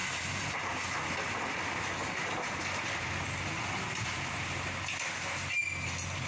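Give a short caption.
JCB backhoe loader's diesel engine running steadily under load as its arm and bucket tear down a small brick-and-tile shop. Crashes of breaking roof sheets, tiles and masonry come on top.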